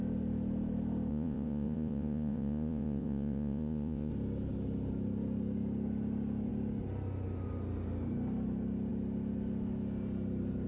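ATV engine running steadily at speed while riding. Its pitch drops briefly about six and a half seconds in as the throttle eases, then climbs back up.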